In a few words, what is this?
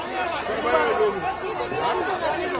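whistle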